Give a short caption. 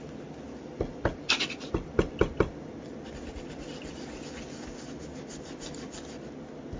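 Foam ink blending tool scrubbing Ranger ink through a plastic stencil onto paper: faint rubbing and scratching.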